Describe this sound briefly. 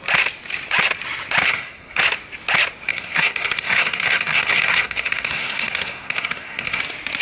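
Airsoft guns firing.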